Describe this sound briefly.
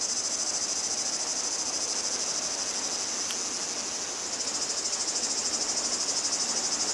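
Steady, high-pitched shrilling of an insect chorus.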